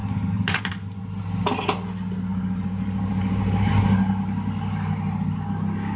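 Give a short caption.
Steady low electrical hum with scattered light clicks and taps as a replacement micro-USB charging connector is pressed and fitted onto a phone's charging board in a metal PCB holder.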